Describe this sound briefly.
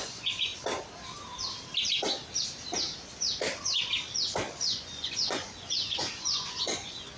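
Young streak-eared bulbul calling: quick runs of short, high, downward-sliding notes, repeated throughout, with sharp clicks scattered among them.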